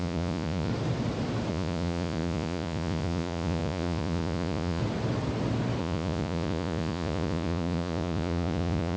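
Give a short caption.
River water rushing over rocks: a steady, loud rush.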